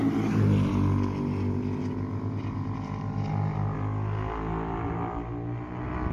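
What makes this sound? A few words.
motorcycle engine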